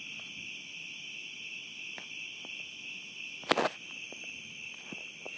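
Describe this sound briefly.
Steady, high-pitched chorus of night insects trilling continuously.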